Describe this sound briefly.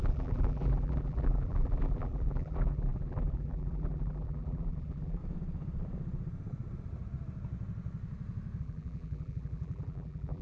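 On-board sound of an Aprilia maxi-scooter riding along, its engine running under heavy wind noise on the microphone.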